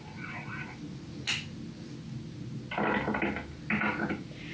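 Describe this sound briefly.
Scattered small clicks, taps and rustles of hands handling statue parts and packing.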